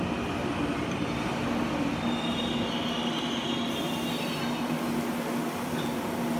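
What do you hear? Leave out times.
Taiwan Railways Puyuma tilting electric multiple unit running into a station along the platform.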